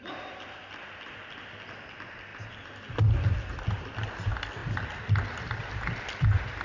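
Table tennis rally: the celluloid ball clicks sharply off the bats and the table in quick succession, with several dull thuds from the players' footwork on the court floor. A short vocal call near the end.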